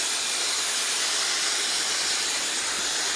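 Hand-held hair dryer blowing steadily, a constant rush of air, while hair is blow-dried with a round brush.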